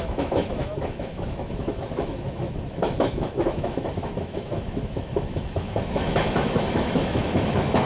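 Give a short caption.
Wheels of a moving LHB passenger train clattering over the rails under a steady rumble, heard from the open coach door.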